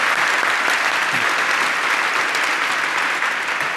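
Audience applause dying away gradually, with a couple of sharper close hand claps near the start.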